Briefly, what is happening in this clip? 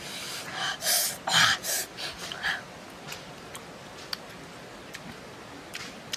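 Close-up eating sounds of a boy chewing green grapes: wet chewing, smacking and crunching in scattered short bursts.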